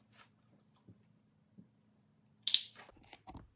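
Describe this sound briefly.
A dog biting on a treat held out to it: a short sharp crunch.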